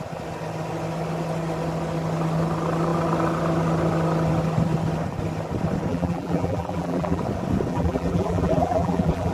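Steady low hum of a running motor over dining-room background noise; the hum stops about five and a half seconds in.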